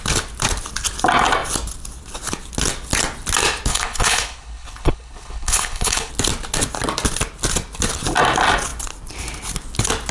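A deck of oracle cards shuffled by hand, the cards sliding and slapping together in rapid, irregular clicks, with a couple of brief swishes as cards slide out of the deck.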